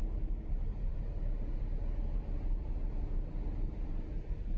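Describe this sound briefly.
A car driving, heard from inside the cabin: steady low road and engine rumble.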